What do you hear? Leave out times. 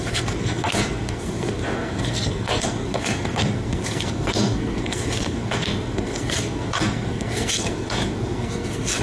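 Pokémon trading cards being flipped through one at a time by hand: light, irregular snaps and slides of card against card.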